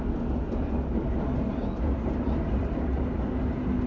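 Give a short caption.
Vintage New York City IRT subway train running through a tunnel, heard from inside the front car: a steady, heavy rumble of wheels on rail with a few faint clicks over the rail joints.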